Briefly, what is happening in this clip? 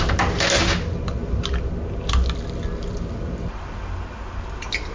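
Kitchen handling: a stainless mesh strainer clinking against a glass measuring cup and water sloshing as dried anchovies are soaked to draw out their salt.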